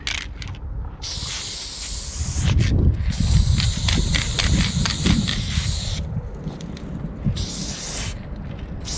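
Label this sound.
spray paint can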